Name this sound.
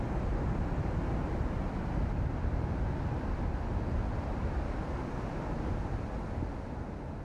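ocean surf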